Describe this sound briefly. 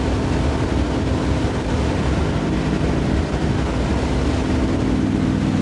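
Engine, tyre and wind noise inside the cab of a Divco milk truck cruising on a highway: a loud, steady drone.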